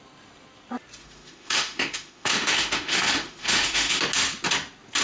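Plastic dog flap clattering in rapid runs of sharp knocks as a spaniel jams a French bread stick against it and tries to push the loaf through. The knocking starts about one and a half seconds in and stops with a last knock a little before the end.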